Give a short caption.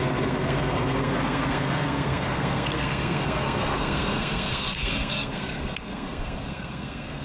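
CASA CN235's twin turboprop engines passing overhead and flying away, the engine noise fading steadily.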